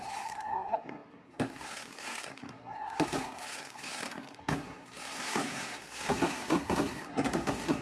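Fireworks going off: a rapid series of sharp bangs as aerial shells launch and burst, with crackling between them and two short whistling tones in the first half.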